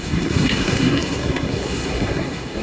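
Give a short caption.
Wind buffeting a phone microphone over a low traffic rumble.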